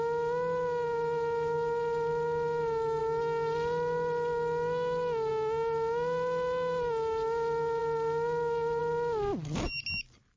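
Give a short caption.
Motors and propellers of an iFlight Chimera 7 long-range FPV quadcopter, a steady high buzz that rises and dips slightly with throttle in flight.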